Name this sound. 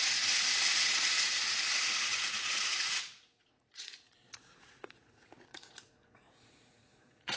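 coffee grinder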